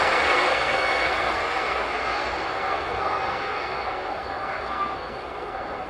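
A Fyra passenger train, hauled by class 186 electric locomotive 186 114, runs away on the line. Its rolling noise of wheels on rail dies away steadily.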